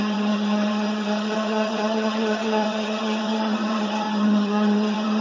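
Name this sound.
sander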